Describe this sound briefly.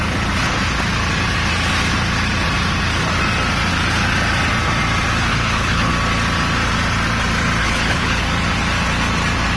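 Auto-rickshaw engine running steadily as the three-wheeler drives along, heard from inside its open cabin with a steady rushing noise of road and passing air.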